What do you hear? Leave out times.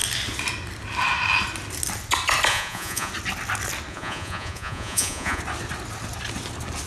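Rottweiler puppies playing.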